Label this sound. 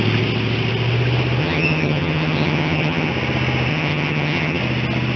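motor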